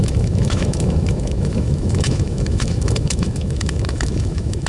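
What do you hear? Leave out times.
Wood fire burning in a fireplace: a steady low rumble of flames with frequent sharp crackles and a few louder pops of burning wood.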